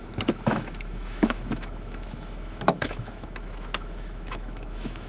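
A boat motor running steadily at trolling speed, with a series of sharp knocks and clatters as gear is moved about in the aluminium-sided boat.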